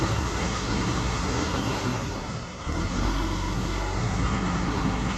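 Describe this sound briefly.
JCB backhoe loader's diesel engine running steadily as the machine works its front loader bucket in soil.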